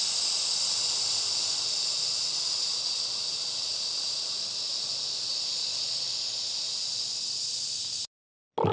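Breaded mutton chops sizzling in hot frying oil: a steady hiss that eases slightly and cuts off abruptly near the end. After a brief gap a different, pitched sound begins.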